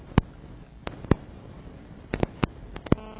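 About ten sharp clicks at irregular intervals, over a low steady hum.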